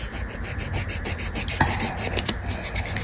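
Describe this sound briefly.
Coloured pencil rubbing on paper in quick back-and-forth strokes as an area is coloured in: a faint, continuous scratching.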